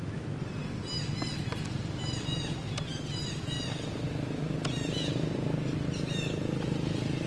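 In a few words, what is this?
birds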